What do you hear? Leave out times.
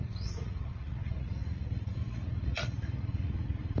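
Outdoor background: a steady low rumble.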